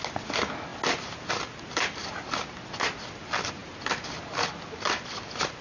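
A deck of tarot cards being shuffled and handled by hand: a run of soft, irregular clicks and snaps, about two a second.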